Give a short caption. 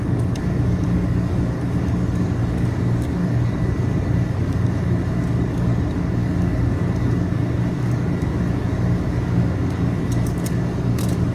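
Steady low mechanical hum of a rolled ice cream machine's refrigeration unit running under its frozen pan, with a few short clicks of metal spatulas.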